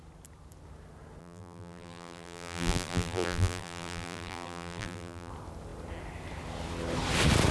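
Two golf iron shots, PING five irons striking the ball, the first about two and a half seconds in and a louder one near the end. Wind on the microphone runs between them.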